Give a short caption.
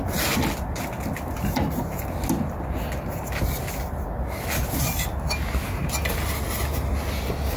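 A Zinsco-style 100-amp double-pole main breaker being pushed and worked by hand onto the panel's bus bars.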